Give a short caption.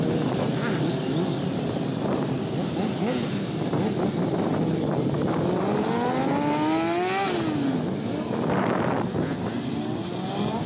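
Several motorcycle engines revving up and down as riders pull wheelies and circle, their pitch repeatedly climbing and dropping over the steady drone of other bikes.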